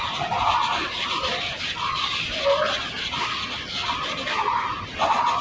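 Colored pencil shading on paper, a faint, irregular scratching of short strokes.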